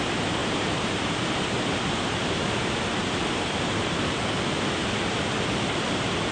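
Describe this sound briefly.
Waterfall pouring into a rocky gorge: a steady, unbroken rushing of falling water.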